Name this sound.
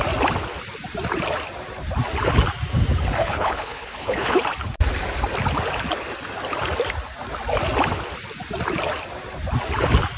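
wading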